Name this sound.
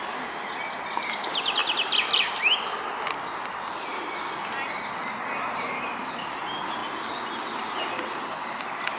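songbird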